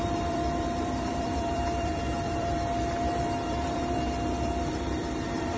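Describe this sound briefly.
A military helicopter's engines and rotor running in a hover, heard from inside the cabin with the side door open. It is a loud, steady deep rumble with a few steady humming tones.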